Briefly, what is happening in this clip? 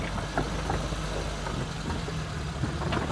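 Suzuki Samurai engines running at low revs while crawling over boulders, with frequent sharp knocks and clicks.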